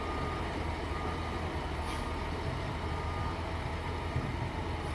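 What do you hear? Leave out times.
Caterpillar 140K motor grader's diesel engine running steadily as the grader reverses down a lowboy trailer's ramps, its reversing alarm beeping at an even pace.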